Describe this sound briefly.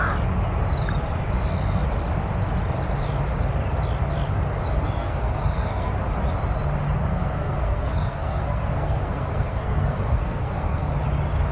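Airbus A320 jet engines at taxi power heard from a distance, a steady low rumble.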